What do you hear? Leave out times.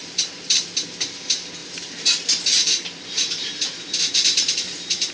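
Irregular rattling and crackling inside a moving regional electric train carriage, in quick clusters that come and go, over a faint steady hum.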